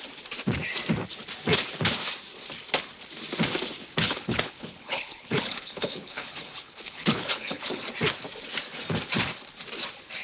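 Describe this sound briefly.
A run of irregular thuds and knocks as heavy sacks are thrown onto a wooden wagon bed.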